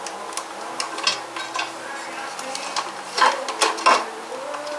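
Metal clinks and clicks of hand tools and parts being handled on a motorcycle during hands-on work. The clinks are scattered and irregular, and the loudest cluster comes about three to three and a half seconds in.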